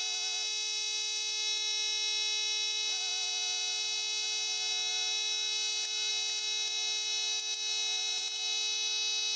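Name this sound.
plasma cutter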